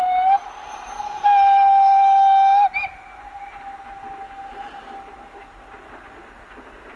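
Steam locomotive whistle, its pitch rising slightly as it opens, then a long loud blast of about a second and a half that cuts off sharply. A faint trace of the tone lingers afterwards, over the running noise of the train.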